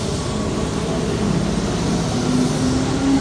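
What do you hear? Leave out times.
Keihan 2200-series electric train pulling out of an underground station and accelerating past, growing steadily louder.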